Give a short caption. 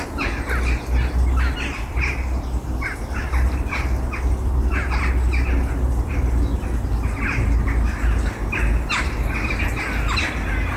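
Birds calling.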